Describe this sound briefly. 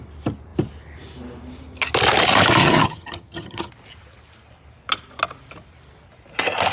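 Toys being handled and clattering.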